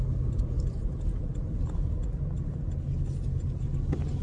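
Steady low hum of a car heard from inside the cabin, with a couple of light clicks near the end.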